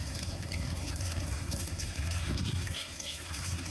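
Water from a garden hose pouring steadily into a metal bowl of water and fish, with scattered small clicks and splashes as otters feed at the bowl. A brief low thump comes about two and a half seconds in.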